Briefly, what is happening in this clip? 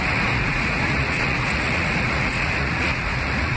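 Steady rush of wind on the microphone over the rumble of R42 New York subway cars rolling along the far track of an elevated station.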